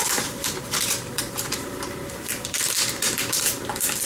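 Fingers picking at and peeling the clear plastic wrapping off a small cardboard box: a run of light crackles and clicks, busiest about three seconds in.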